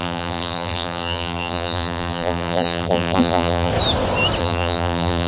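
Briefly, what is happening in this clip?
Insects chirping in a high, repeating pattern over a steady hiss, with scattered faint clicks and knocks.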